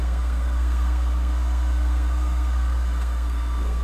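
A steady low hum with faint higher steady tones above it, and no speech.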